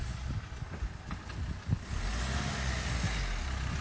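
A Renault Kangoo compact van's engine running and pulling away, its low engine hum building from about halfway through. A few light knocks come in the first two seconds.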